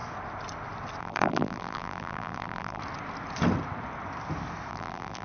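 Knife work on a snapping turtle carcass: three short thuds and scrapes as the meat is cut and the carcass handled, about one and a half seconds in, nearly four seconds in and near the end, over a steady background hiss.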